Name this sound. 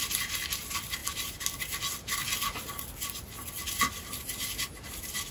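paintbrush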